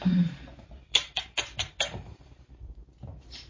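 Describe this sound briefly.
Kittens' paws and claws scampering on a hardwood floor as they bat at and pounce on a string toy: scattered light taps, skitters and scuffs.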